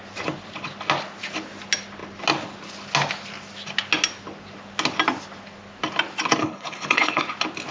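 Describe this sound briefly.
Hand tools working on metal: irregular sharp clicks and clinks of a ratchet and wrenches as parts are unbolted in an engine bay, over a faint steady hum.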